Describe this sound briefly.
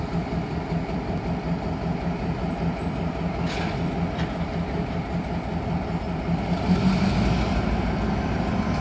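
Diesel freight locomotives running with a steady low engine drone.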